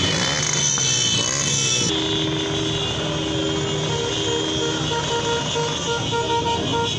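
Motorcycles and cars passing slowly in a procession, with several vehicle horns honking and held in long overlapping tones over the engine noise.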